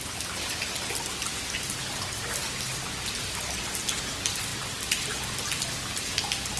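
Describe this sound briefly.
Steady rain falling on stone paving: a constant hiss dotted with many small ticks of individual drops.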